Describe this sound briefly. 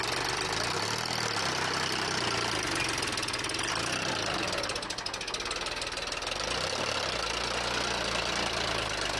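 Powertrac 434 DS tractor's three-cylinder diesel engine labouring under load as it pulls a heavily loaded sand trailer through soft sand.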